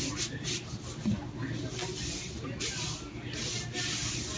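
Athletic tape being pulled off the roll and wrapped around an ankle, with hands rubbing it down: a series of short, scratchy rasps. A brief low bump comes about a second in.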